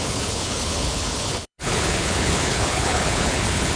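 Steady rush of falling water from a waterfall, an even hiss and rumble at constant level, cut by a brief moment of silence about one and a half seconds in.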